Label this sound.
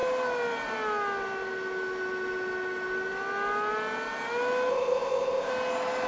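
vacuum cleaner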